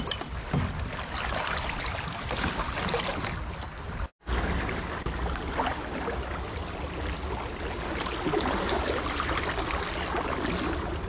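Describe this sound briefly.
River water around a plastic kayak. First, water sloshes and small knocks come as the kayak is handled in a shallow stream. After a cut, water ripples and washes past the kayak's bow as it floats downstream.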